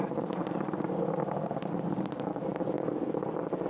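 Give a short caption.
Distant rumble of a Falcon 9 rocket's nine Merlin engines during ascent, heard from miles away: a steady low rumble shot through with sharp crackling.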